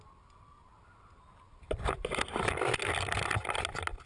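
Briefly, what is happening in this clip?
Handling noise on an action camera's housing.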